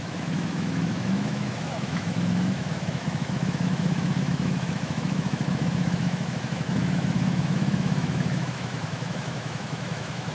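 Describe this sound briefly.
Arctic Cat Mud Pro 1000 quad's V-twin engine running as it wades through a rocky stream, over the steady rush of the flowing water.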